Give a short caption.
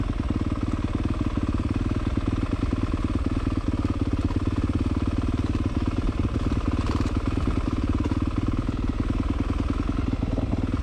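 Dirt bike engine running while riding.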